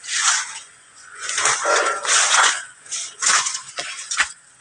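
Footsteps and plants rustling through undergrowth and leaf litter: soft rustles at first, then a few short sharp crunches or snaps over the last second and a half.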